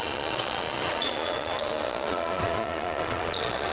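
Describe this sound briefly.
Basketball game sounds in a large gym: several short, high-pitched sneaker squeaks on the hardwood court and a few thuds of the ball bouncing, over a steady murmur of voices from players and spectators.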